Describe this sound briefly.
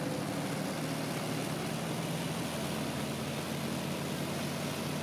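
Rolls-Royce Merlin V12 aero engines running steadily at a loud, even note.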